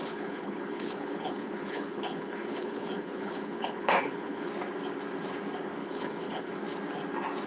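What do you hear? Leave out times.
Kitchen knife chopping green onions on a cutting board: a fast, uneven run of blade taps on the board.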